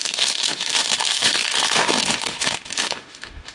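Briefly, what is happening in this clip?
Scattered light clicks and taps of trading cards being handled.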